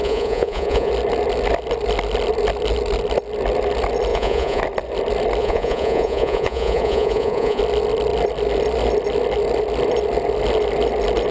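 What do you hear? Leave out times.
Steady wind and road noise on a bicycle-mounted camera while riding, with a constant droning hum.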